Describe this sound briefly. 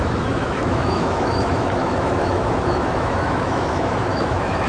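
Steady outdoor background noise with a few faint, short, high bird chirps here and there and an occasional soft click.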